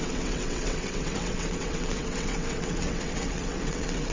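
Eicher truck's diesel engine and road noise heard inside the cab while cruising, a steady drone with a thin steady whine running through it.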